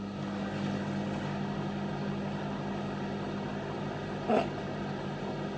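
Domestic microwave oven running a 20-second heat: a steady low hum. One short sharp sound about four seconds in.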